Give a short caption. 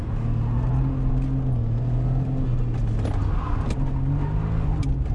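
Suzuki Cappuccino's turbocharged 657cc three-cylinder engine running under load as the car slides on a wet track, its pitch rising and falling a few times as the throttle is worked, with a few sharp clicks.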